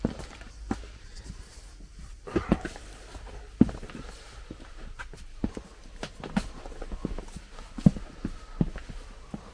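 Footsteps on a hard floor: an irregular string of soft steps and light knocks, the sharpest about three and a half and seven and a half seconds in.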